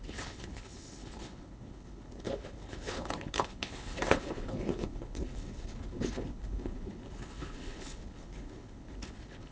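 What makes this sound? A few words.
paper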